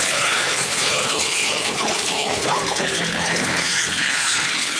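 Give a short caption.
Several small racing kart engines running in a race, their pitch rising and falling as they accelerate and pass, with voices in the background.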